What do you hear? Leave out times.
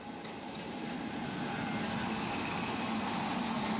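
An electric locomotive hauling the Rajdhani Express passing close by on the next track.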